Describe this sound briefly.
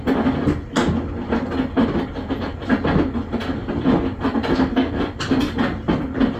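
Maytag washing machine running, a steady churning hum with frequent irregular clicks and knocks.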